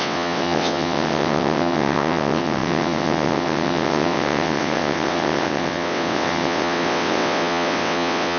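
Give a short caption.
Sea surf and waves rushing steadily, an even, continuous noise with no let-up.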